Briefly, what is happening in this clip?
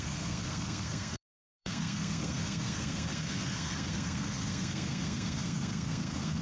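Steady outdoor background noise, a low rumble with hiss, like distant traffic or wind.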